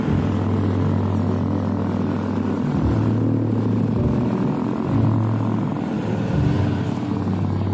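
Diesel engine of a log-laden Mitsubishi Canter truck running steadily as it crawls along a rough, wet road.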